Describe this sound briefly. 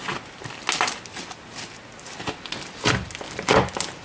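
Hands kneading, pressing and stretching thick slime mixed with small beads, giving irregular sticky crackles and pops in clusters.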